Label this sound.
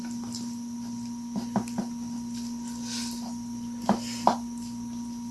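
spoon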